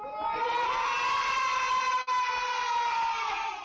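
A classroom of schoolchildren cheering and screaming together in one long, high-pitched shout that swells up in the first half-second and fades near the end. It comes through a live video-call link, with a brief dropout just past halfway.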